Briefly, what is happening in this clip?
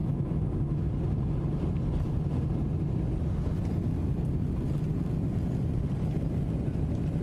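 Steady engine hum and rumble heard inside the cabin of a Boeing 747 as it taxis, with no change in pitch or level.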